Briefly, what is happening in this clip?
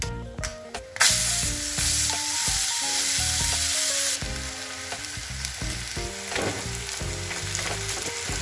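Onions and chicken pieces frying in hot oil in a steel kadai, sizzling as they are stirred with a spatula.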